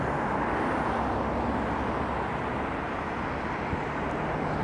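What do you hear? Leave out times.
Steady road traffic noise.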